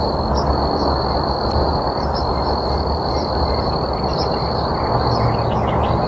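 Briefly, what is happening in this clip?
Crickets trilling in one steady, high, unbroken tone over faint low background noise.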